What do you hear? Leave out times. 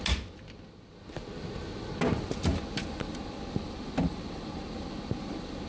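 Irregular clicks and light knocks as a rabbit moves around inside a wooden hutch, its feet and body bumping the wooden frame, metal tray and wire mesh.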